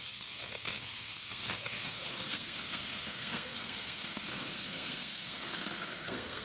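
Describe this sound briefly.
Oxy-fuel cutting torch hissing steadily as its flame cuts through the steel of an excavator bucket's tooth edge.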